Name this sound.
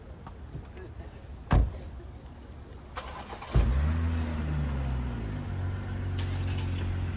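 car engine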